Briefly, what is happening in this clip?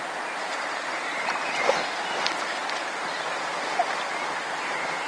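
Steady rush of a small river's flowing water, with a few brief louder sounds standing out.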